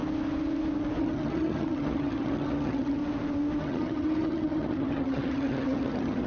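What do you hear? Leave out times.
Drone's motors and propellers whining steadily over rushing air.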